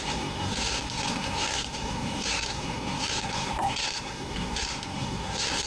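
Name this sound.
ratchet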